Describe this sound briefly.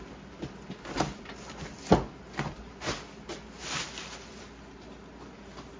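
A large cardboard shipping box being handled and opened: scattered knocks, taps and clicks against the cardboard, with bursts of cardboard and plastic wrap rustling later on.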